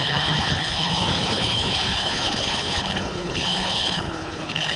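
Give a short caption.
An engine running throughout, its pitch slowly rising and falling several times, with a steady high whine above it that breaks off briefly now and then.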